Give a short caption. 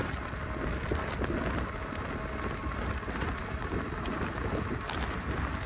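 Noise of a ride in motion: low wind rumble on the microphone and road noise with scattered rattles and clicks.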